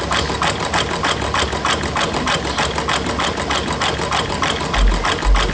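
Kontax low-temperature-differential Stirling engine running, its moving parts giving a faint, rapid, even ticking of about four clicks a second, like a clock running a bit too quickly. Two soft low thumps come near the end.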